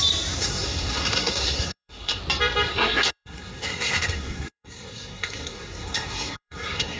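Metal spatula scraping and clicking on a flat iron tawa with a light sizzle, over busy street noise. A steady pitched tone sounds for about a second near the middle, and the sound drops out abruptly several times.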